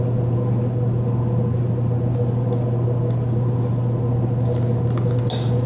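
Fingertips pressing and smoothing a paper sticker onto a planner page: a few faint ticks, then soft scratchy rubbing and one sharp tap near the end, over a steady low hum.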